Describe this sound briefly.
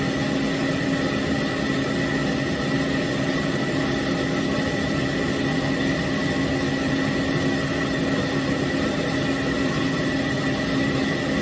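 Pet-grooming stand dryer running: a steady motor hum with a thin high whine above it, unchanging.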